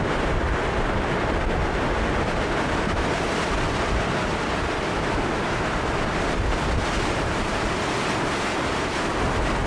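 Strong wind rushing steadily and buffeting the microphone in gusts, with the low rumbling buffets hardest near the end.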